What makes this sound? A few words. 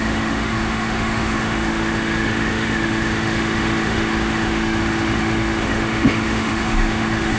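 hum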